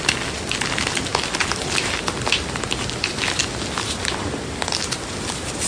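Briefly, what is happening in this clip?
Hands crushing and crumbling chunks of reformed gym chalk, calcium and magnesium chalk mixed with cornstarch, in a bowl of chalk powder. It makes a continuous, irregular crunching and crackling, with many sharp snaps as pieces break apart.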